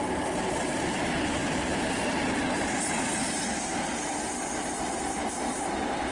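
A pair of Class 37 diesel locomotives passing close by, their English Electric V12 engines running steadily over the noise of wheels on rail.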